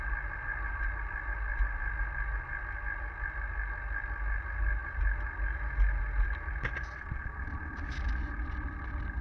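Wind buffeting and road rumble on the microphone of a camera mounted on a moving bicycle, with a steady whine over the top. There are sharp clicks a little after six and a half seconds in and again near the end.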